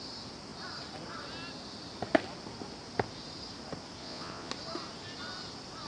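Steady high insect chorus with faint distant calls, broken by a few sharp knocks. The loudest is a single pop about two seconds in, a pitched baseball smacking into the catcher's mitt.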